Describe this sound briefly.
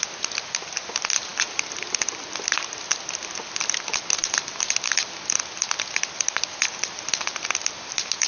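Large wood campfire of stacked branches burning, crackling with dense, irregular pops and snaps.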